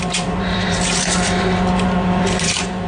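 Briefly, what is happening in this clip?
Dry, papery brown-onion skin crackling and tearing in short crisp bursts as it is prised off the onion with a knife tip and fingers.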